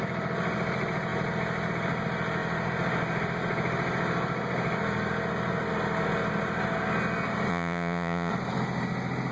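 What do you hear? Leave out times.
Kubota B1700 HSD compact tractor's three-cylinder diesel engine running steadily under snow-plowing work.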